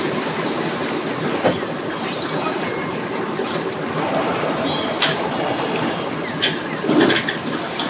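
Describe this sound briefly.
Steady background noise of a busy boat ramp, with a few short knocks and clatters.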